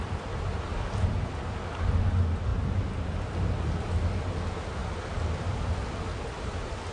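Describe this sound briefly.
Heavy rain pouring steadily.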